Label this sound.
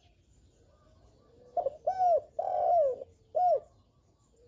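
spotted dove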